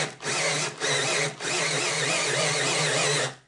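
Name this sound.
electric drill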